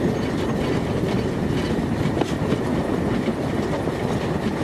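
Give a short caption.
Narrow-gauge steam locomotive 99 582 coming closer, its running noise growing steadily louder.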